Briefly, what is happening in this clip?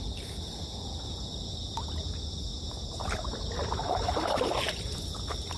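Stand-up paddleboard paddle strokes.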